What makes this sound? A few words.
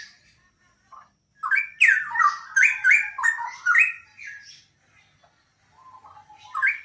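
straw-headed bulbul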